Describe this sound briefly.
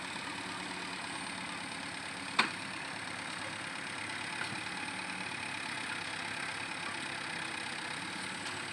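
Case 580G backhoe's diesel engine running at steady revs while pulling a stuck lorry, with a few sharp knocks over it.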